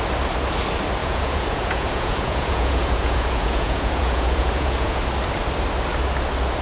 Morasko nature reserve - forest clearing
autumn wind brings down lots of leaves, branches and acorns. this a quite spacious area of the forest, not too many bushes near the forest floor. quite nice to listen to wind playing among trees (roland r-07 internal mics)